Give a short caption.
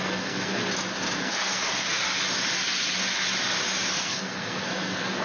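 Steady drone of woodworking factory machinery with a constant low hum, broken by two bursts of hissing air.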